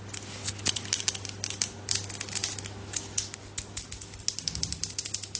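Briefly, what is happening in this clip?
ASMR trigger sounds close to the microphone.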